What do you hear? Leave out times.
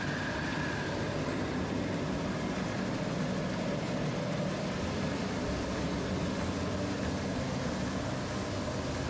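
Rice-polishing plant running: the polisher and the blower of its bran-collecting system, with rice bran being blown through the flexible duct to the bran tank, a loud steady mechanical din.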